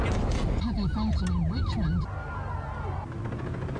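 Emergency siren sounding in quick rising-and-falling sweeps, about three a second, starting about a second in and dropping away after about two seconds, over a low rumble.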